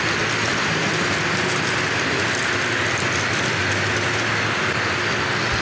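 Child's battery-powered ride-on scooter moving along an asphalt path: a steady rolling noise from its wheels on the pavement over a low motor hum, with faint ticks and crackles.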